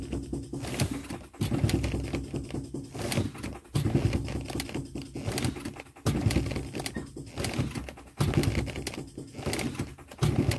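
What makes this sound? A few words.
ABS solenoid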